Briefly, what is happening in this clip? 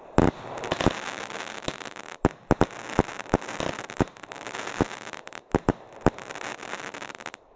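Diamond Saturn 25-shot firework battery firing: many sharp bangs in quick, irregular succession as shells launch and burst overhead.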